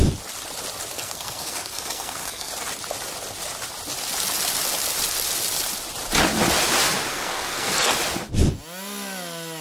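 Water churning and splashing in a fish pond, then a loud splash about six seconds in as a man falls toward the water with a sack of feed. In the last second a chainsaw engine starts running.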